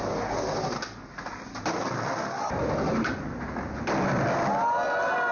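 Skateboard wheels rolling over stone with several sharp clacks of the board, and a few drawn-out calls near the end.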